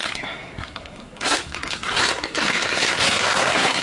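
Paper bakery bags crinkling and rustling as pastries are handled on and out of them. There is a sharp crackle about one and a half seconds in, then a couple of seconds of continuous rustling.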